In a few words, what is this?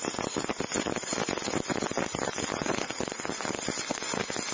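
welding arc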